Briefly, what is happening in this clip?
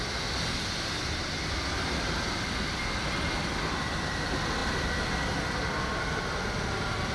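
Steady engine noise from heavy construction machinery and road traffic.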